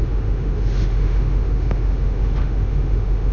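Steady low background rumble, with one faint click about one and a half seconds in.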